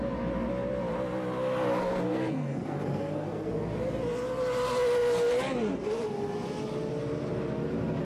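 Short-course off-road race trucks' engines running hard on the dirt track, the engine note rising and falling with the throttle. It surges louder about two seconds in and again around five seconds, then dips sharply in pitch as a driver lifts off and picks back up.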